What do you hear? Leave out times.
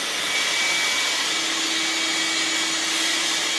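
Shop vacuum running steadily, its hose sucking packed dirt and nesting debris out of a lawn tractor engine's plugged cylinder cooling fins. A steady tone in its whine comes and goes as the nozzle moves over the debris.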